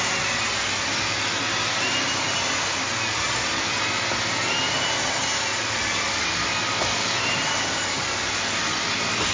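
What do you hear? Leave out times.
Miele C3 Complete canister vacuum switched on.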